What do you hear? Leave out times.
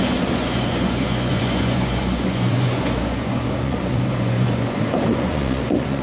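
Boat engine running steadily under way, a low even hum over a wash of water and wind noise.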